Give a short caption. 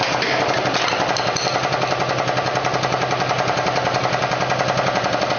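Hydraulic press pump running with a fast, even rattling pulse while the ram crushes the broken pieces of a Fox 15 model airplane engine.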